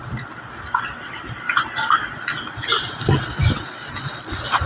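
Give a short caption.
Jack Russell terrier puppy eating from a stainless steel bowl: irregular chewing and clicking, with a few soft thuds.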